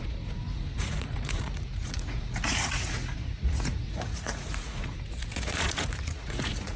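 Clear plastic grafting bags over carob grafts crinkling and rustling as a hand handles them, with louder rustles about two and a half and five and a half seconds in.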